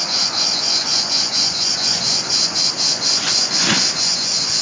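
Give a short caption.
Crickets chirping in a steady, high, pulsing chorus.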